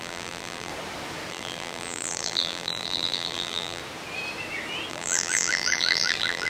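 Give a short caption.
Woodland songbirds singing in short high phrases that come and go with pauses between.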